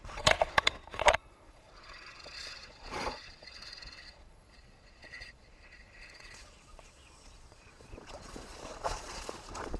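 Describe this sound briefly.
Close rustling and crackling of dry reed stems and handling noises as a fishing rod and line are handled.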